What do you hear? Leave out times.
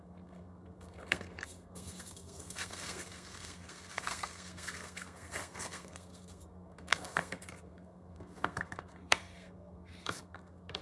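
Plastic packaging and containers handled on a tabletop.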